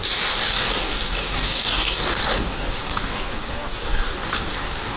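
Water poured from a clay bowl onto urad dal in a clay pot for about two and a half seconds, then a hand swishing and rubbing the dal in the water, with small splashes and trickles.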